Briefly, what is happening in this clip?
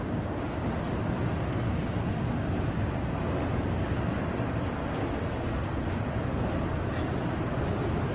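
CN freight train running past with a steady low rumble.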